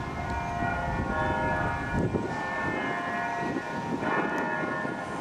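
Church bells ringing, many overlapping tones hanging on together, over a low rumble.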